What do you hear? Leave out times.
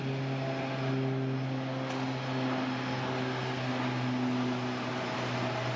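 Beech B200 Super King Air's twin Pratt & Whitney PT6A turboprops at takeoff power during the takeoff roll and liftoff.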